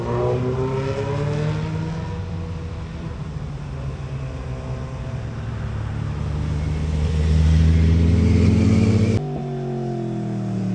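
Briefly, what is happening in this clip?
Sport motorcycles riding through a hairpin bend, engine pitch falling and rising as riders roll off and open the throttle. Several separate passes, the sound jumping abruptly from one to the next.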